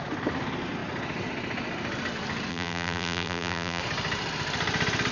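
Street traffic with a motor vehicle's engine running, growing gradually louder with a fast, even pulsing toward the end, then cutting off abruptly.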